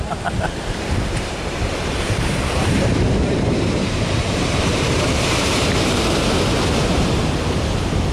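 Sea waves washing and breaking, with wind rumbling on the microphone; the surge grows louder about three seconds in.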